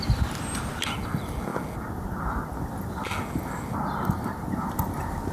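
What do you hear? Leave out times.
Hoofbeats of a horse trotting on a sand arena, a run of soft thuds, with a few sharp clicks along the way.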